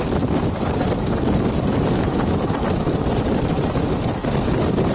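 Steady rush of wind across the microphone over the rumble of a moving passenger train's coach on the track.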